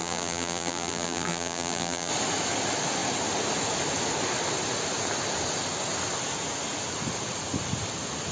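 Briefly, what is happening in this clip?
Steady rushing of flowing water, an even hiss that holds its level throughout.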